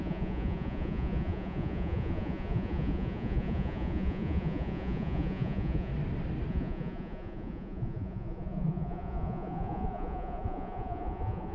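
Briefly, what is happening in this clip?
Wind and road noise inside the cabin of a Tesla Model 3 Performance at full throttle on track, building to a steady rush at around 124 mph and easing as the car slows.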